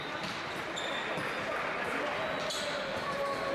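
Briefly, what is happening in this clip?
Indoor volleyball rally in a large, echoing gym: a volleyball is struck by hands and arms in sharp smacks, among players' shouts and spectators' chatter.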